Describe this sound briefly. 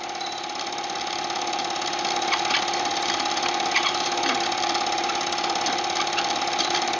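8mm cine projector running: a steady whirr and hum over hiss, with occasional sharp clicks.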